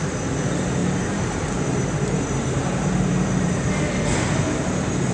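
Steady machine drone with a thin, steady high whine above it.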